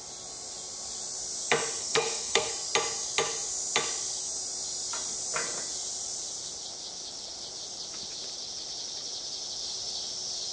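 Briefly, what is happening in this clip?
Small hammer tapping steel pins through a knife's handle scales.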